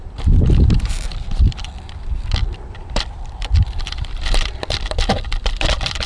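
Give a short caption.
Handling noise from a handheld camera being swung about: rustling, crackles and scrapes.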